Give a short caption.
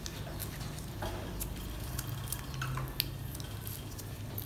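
Baby macaque eating fresh lotus seeds.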